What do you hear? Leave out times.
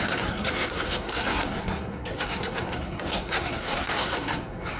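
Folded A4 paper crackling and rustling in the hands as a pleated herringbone paper form is squeezed and concertinaed, with many irregular small crisp clicks.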